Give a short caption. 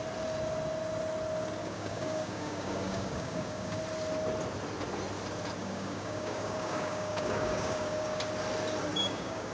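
Heavy demolition excavator's diesel engine and hydraulics running steadily under load, with a steady whine and a few short knocks from the work.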